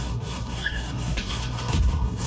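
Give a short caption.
Fingertips rubbing and pressing on cardstock, burnishing the glued flaps of a small paper box: a steady, papery rubbing made of many small strokes.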